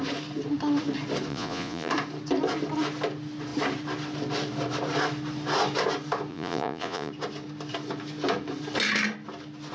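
Cloth rubbing and wiping on a stainless-steel gas stove top, with irregular clinks and knocks of the metal pan supports being handled. A steady low hum runs underneath.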